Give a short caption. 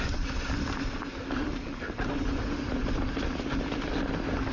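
Mountain bike rolling fast down a dirt singletrack: a steady rumble of tyres on dirt with frequent small rattles and clicks from the bike.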